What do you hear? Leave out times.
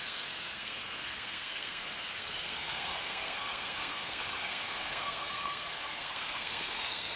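Corded angle grinder with a cut-off wheel running at speed and cutting into a small engine's output shaft. Its high whine dips in pitch now and then as the wheel is loaded.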